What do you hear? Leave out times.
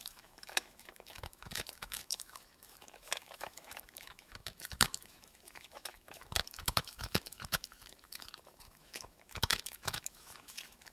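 Dog eating slowly from a bowl.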